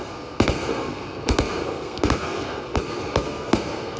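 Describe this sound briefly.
Aerial fireworks display.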